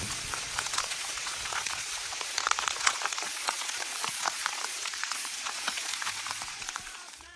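Rain falling, with many separate drops ticking sharply against a steady hiss; it fades out near the end.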